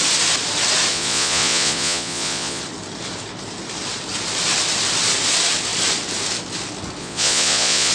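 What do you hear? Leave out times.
Clear plastic bag wrapping crinkling and rustling as it is handled and pulled off a speaker, in uneven waves.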